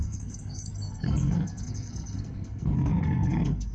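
Two low, rumbling animal calls, a short one about a second in and a longer one about two and a half seconds in. Small birds chirp briefly near the start.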